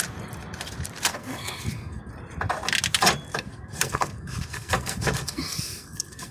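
Irregular clicks, taps and knocks of a hand handling metal parts of a car's front suspension, over a low rumble.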